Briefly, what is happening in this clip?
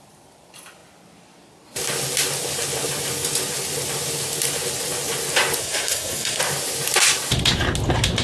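Water poured into a stainless steel pot.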